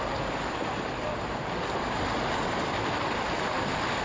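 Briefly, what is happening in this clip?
Sea surf and wind.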